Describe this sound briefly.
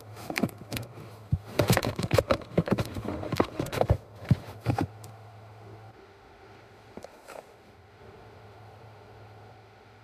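A cat's paws batting and scratching at a box, heard from inside it.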